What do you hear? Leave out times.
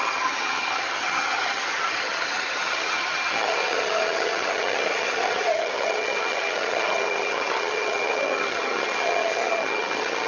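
Robotic floor mopper running, a steady whirring drone like a small vacuum cleaner, with a thin steady high whine over it.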